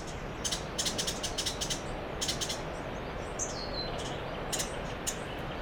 Recorded with an AT BP4025 into a Tascam DR-680.
BixPower MP100 used as an external battery.
Lilyvale NSW, Australia